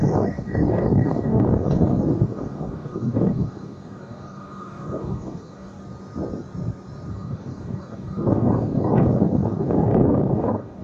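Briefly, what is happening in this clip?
Comeng electric suburban train pulling away, its motors and wheels running as the carriages move off, under a thin steady tone.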